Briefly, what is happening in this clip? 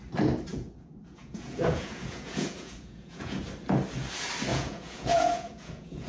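Hand tools worked against the boat's wooden and foam hull: irregular knocks and clicks.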